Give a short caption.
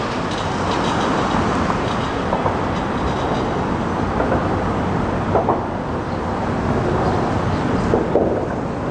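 Steady rumble of vehicle traffic, with a few short clicks.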